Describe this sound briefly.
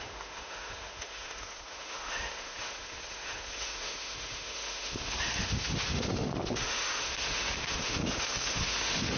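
A bicycle being ridden.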